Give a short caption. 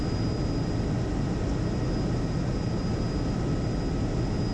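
Helicopter in flight: steady, unbroken rotor and engine noise, heavy in the low end, with a faint constant high whine running through it.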